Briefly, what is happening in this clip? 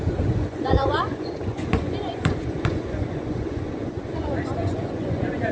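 A basketball bouncing on a hard court, a handful of separate bounces, with people talking around it.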